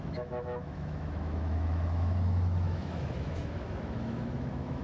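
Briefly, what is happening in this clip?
Heavy lorries driving past on a wet road: diesel engines pulling with rising and falling revs and a steady hiss of tyres on wet tarmac.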